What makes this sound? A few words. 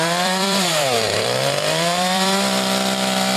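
chainsaw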